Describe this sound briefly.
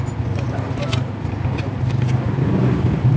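Light metallic clicks and clinks of a timing-belt tensioner pulley and its bolt being handled and fitted on an engine.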